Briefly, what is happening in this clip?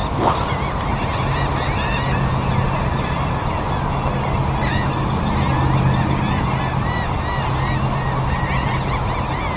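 Birds calling over and over, many short overlapping calls, over a steady low hum.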